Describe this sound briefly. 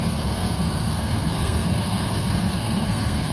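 New Holland CR8.90 combine on Powerflex tracks harvesting corn with a Geringhoff 12-row corn head.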